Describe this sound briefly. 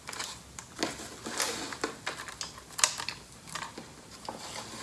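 Hands handling the wiring leads and connectors of an ECM blower motor: scattered small clicks and rustles.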